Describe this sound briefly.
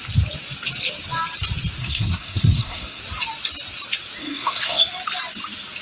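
Live fish flapping and splashing in shallow muddy water and a cast net as they are picked out by hand: scattered wet slaps and clicks.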